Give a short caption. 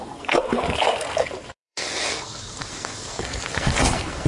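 Water splashing and trickling as a small smallmouth bass is let go back into the lake, with a few sharp knocks.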